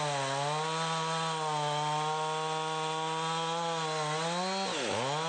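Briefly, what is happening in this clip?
Jonsered two-stroke chainsaw running at high revs while cutting wood.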